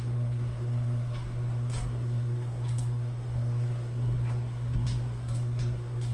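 Computer mouse clicking, a scattering of short sharp clicks, over a steady low hum that swells and fades about once a second.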